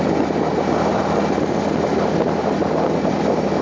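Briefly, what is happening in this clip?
Motorcycle engine accelerating through the gears.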